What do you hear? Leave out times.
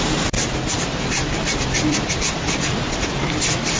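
Graphite pencil scratching on drawing paper.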